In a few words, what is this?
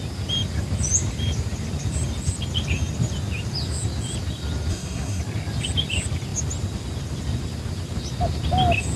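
dove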